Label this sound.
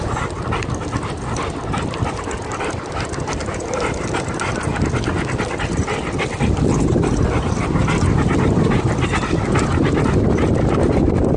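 dog panting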